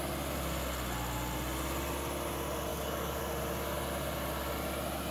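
Massey Ferguson 385's four-cylinder diesel running steadily under load at about 2000 rpm in fourth low, pulling a tiller through dry soil, as the new tractor is run in.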